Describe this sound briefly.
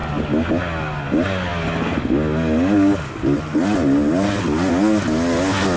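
Off-road dirt bike engine ridden hard, revving up and down over and over.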